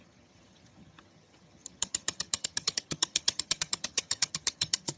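White-bellied caique's feet tapping rapidly on a wooden floor as it hops in place: a quick, even run of sharp clicks, about eight a second, starting about two seconds in.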